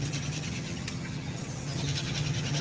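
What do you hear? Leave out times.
Friction-fire hand drill.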